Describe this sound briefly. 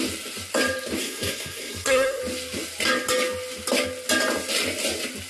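Spatula stirring onions, ginger-garlic paste and salt frying in oil in a metal cooking pot (handi), with a faint sizzle.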